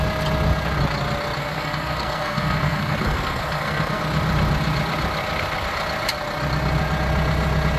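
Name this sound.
tractor engine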